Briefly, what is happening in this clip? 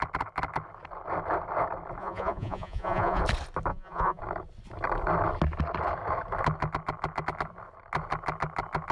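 Paintball marker firing close to the microphone in rapid strings of shots, in several bursts with short breaks.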